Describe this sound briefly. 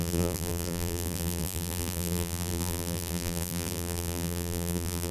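Skewered meat sizzling over hot charcoal, with scattered sharp pops and crackles from the coals, over a steady low hum.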